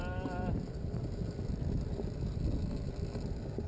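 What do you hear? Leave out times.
Wind buffeting the microphone, a steady low rumble.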